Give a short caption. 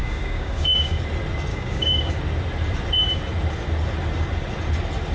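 Otis traction elevator car travelling down, with a steady low rumble from the ride.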